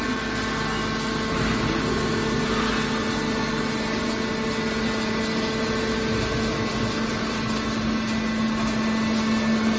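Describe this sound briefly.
Hydraulic scrap-metal baler's power unit running, a steady mechanical hum of constant pitch.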